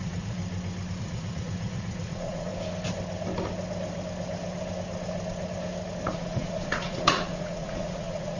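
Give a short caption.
A steady, low engine-like drone, as of an engine idling.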